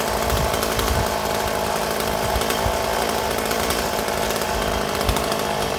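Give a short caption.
Chainsaw running steadily up in the tree during topping.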